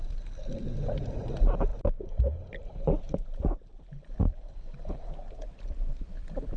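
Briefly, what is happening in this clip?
Underwater sound picked up by a camera held below the surface while snorkeling: a muffled low rumble broken by irregular bubbling and sloshing bursts of water moving past the housing.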